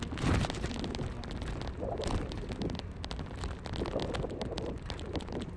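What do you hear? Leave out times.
Car cabin noise while driving.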